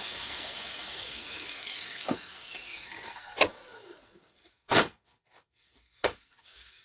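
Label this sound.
circular saw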